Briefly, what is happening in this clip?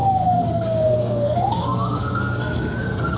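A wailing siren.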